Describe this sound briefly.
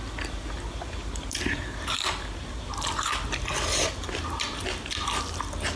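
Close-miked chewing and biting of rice and chicken eaten by hand, with frequent irregular wet mouth clicks and smacks.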